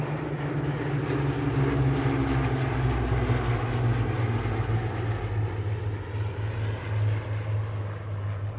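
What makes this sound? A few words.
propeller aircraft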